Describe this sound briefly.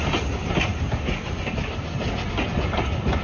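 A steam-hauled passenger train drawing near and passing close by.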